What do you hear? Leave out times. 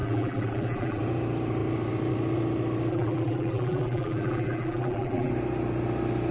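Tour boat's engine running steadily under way, with water rushing along the hull.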